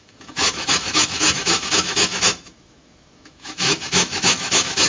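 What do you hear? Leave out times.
A carrot being grated on a stainless steel box grater.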